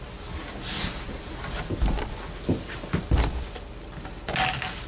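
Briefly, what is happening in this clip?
Gravity-feed steam iron worked over fabric on a pressing table: two short hisses of steam and a few knocks as the iron is set down and pushed along.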